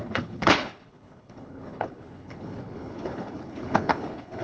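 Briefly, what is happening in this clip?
Skateboard knocks and clacks with wheels rolling on an asphalt court: a few sharp knocks.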